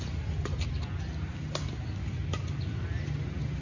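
Badminton rackets hitting a shuttlecock back and forth in a rally: several sharp, crisp hits about a second apart. A steady low rumble of traffic runs underneath.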